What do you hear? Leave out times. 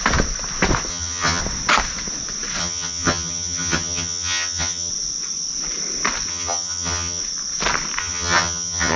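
Footsteps on rock and gritty dirt.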